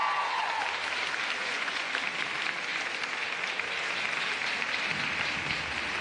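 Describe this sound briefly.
Audience clapping steadily: a room full of applause.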